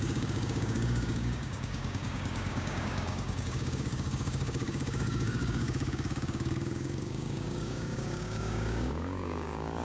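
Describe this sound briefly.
Motorcycle engines, among them a 2012 Kawasaki Ninja 1000's inline-four through a Nojima aftermarket exhaust, idling steadily.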